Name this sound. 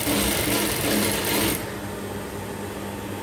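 sewing machine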